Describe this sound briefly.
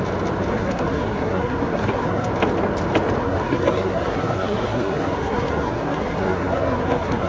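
A car driving on a bumpy road, heard from inside the vehicle: a steady low engine drone over road and tyre noise.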